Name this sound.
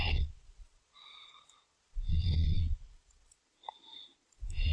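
breathing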